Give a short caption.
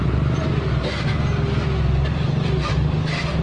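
Mitsubishi Fuso truck's 220 PS diesel engine running steadily as the truck moves slowly past, loaded with an excavator.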